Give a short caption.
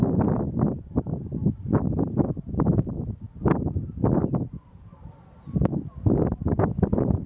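Wind buffeting the microphone in irregular gusts, with Penn-Marydel foxhounds faintly giving tongue in the distance as the pack runs.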